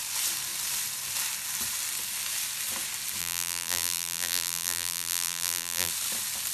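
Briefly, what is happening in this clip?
Instant noodles and vegetables sizzling as they are stir-fried in a non-stick wok: a steady frying hiss with a few short knocks and scrapes of the spatula against the pan.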